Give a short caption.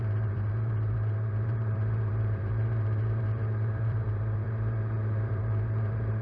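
Electric motors and propellers of a camera-carrying drone, heard from the onboard camera as a steady, even hum with a low drone and a fainter whine above it.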